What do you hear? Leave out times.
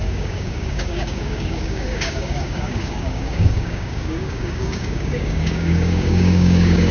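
Road traffic on a busy high street: cars and vans passing.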